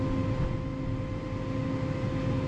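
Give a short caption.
Air fryer's fan running with a steady hum.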